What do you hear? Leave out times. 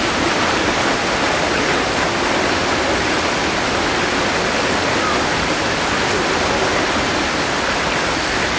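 Steady rush of falling water, an even hiss that does not change.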